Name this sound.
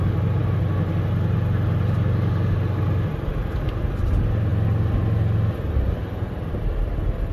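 golf cart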